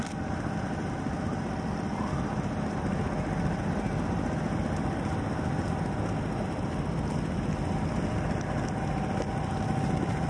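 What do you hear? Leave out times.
Small wooden boat's engine running steadily under way.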